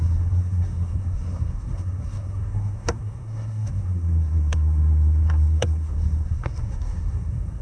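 A low, steady rumble with a few sharp clicks and taps as a plastic-handled prod is worked through the rubber wiring-harness grommet in the car's firewall.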